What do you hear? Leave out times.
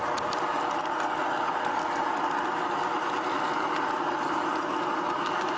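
G-scale garden train running along the track, its electric motor and gearing whirring steadily with the wheels rolling on the rails.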